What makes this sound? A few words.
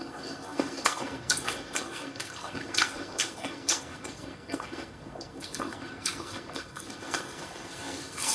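clicks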